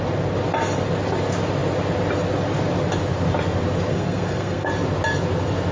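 A metal spatula scraping and knocking against a frying pan as food is tipped out of it, giving several short clinks, the loudest about a second in, over a steady low hum.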